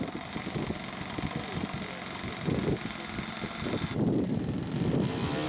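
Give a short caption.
Thunder Tiger 52 four-stroke glow engine on a model airplane running at high throttle with a steady high whine.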